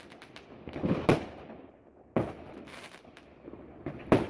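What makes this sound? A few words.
fireworks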